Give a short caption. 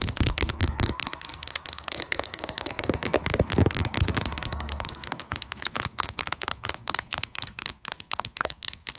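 Long nails tapping fast on an iPhone's camera lenses and clear plastic case.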